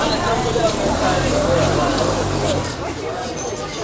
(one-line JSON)
{"title": "Rue Bab Doukkala, Marrakesch, Marokko - walk along street market", "date": "2014-02-25 13:40:00", "description": "walk along the street market in Rue Bab Doukkala.\n(Sony D50, DPA4060)", "latitude": "31.63", "longitude": "-8.00", "timezone": "Africa/Casablanca"}